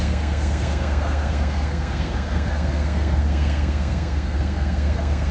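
Diesel engine of a narrow-gauge MBxd2 railcar running with a steady low drone as the railcar creeps slowly forward.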